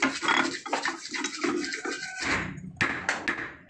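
Scraping and rubbing of metal parts as a tight Suzuki Escudo steering-column bushing is worked loose, then four sharp knocks from about three seconds in as it is struck to drive it out.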